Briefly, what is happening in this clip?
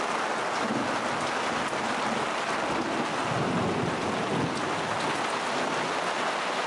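Steady downpour of rain splashing on wet gravel ground.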